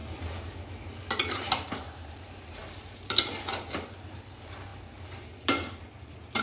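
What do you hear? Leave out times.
Chicken curry frying in an aluminium kadhai, with a steady low hiss.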